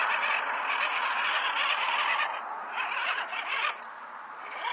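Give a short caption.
Electric RC rock crawler driving over rocks and mud, its motor and gears whirring.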